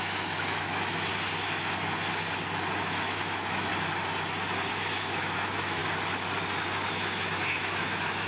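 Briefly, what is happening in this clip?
Truck-mounted borewell drilling rig running: its engine and air compressor make a loud, steady drone with a constant low hum and a broad hiss.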